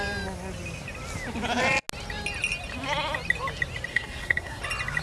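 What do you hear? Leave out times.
Sheep bleating.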